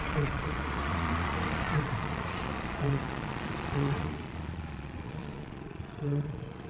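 Heavy flatbed truck hauling a crawler bulldozer drives past on a dirt road, its diesel engine and rolling noise loud at first, then dropping off sharply about four seconds in as it moves away.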